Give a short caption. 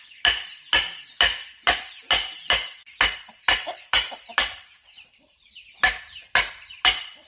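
A machete chopping down onto a wooden chopping block.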